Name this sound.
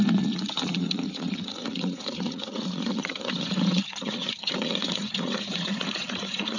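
running water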